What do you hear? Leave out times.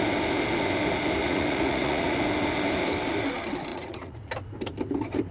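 A metalworking machine drilling a hole in a metal tool-holder block.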